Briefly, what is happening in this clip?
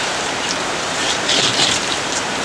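A blade cutting through raw meat held in the hand.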